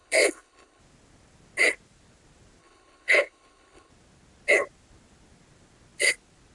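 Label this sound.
breathing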